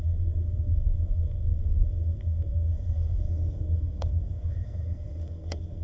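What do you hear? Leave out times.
Wind buffeting a head-mounted camera's microphone, a heavy uneven rumble, over a faint steady hum, with four sharp clicks spread through it.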